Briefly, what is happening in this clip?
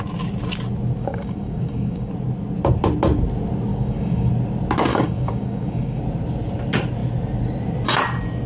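Chopped onions and tomatoes tipped from a plastic tub into a stainless steel pot, with a few short knocks and clinks of cookware.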